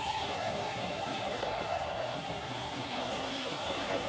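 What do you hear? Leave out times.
Keikyu New 1000 series electric train's Siemens GTO-VVVF traction inverter whining as the train pulls away and accelerates: pitched tones that glide upward one after another, the 'Doremifa inverter' sound. Under it runs a steady rumble of wheels on rail.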